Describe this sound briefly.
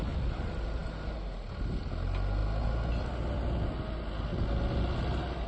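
Heavy diesel vehicle engine running loudly, its note shifting up and down as it works, with a few short sharp sounds over it.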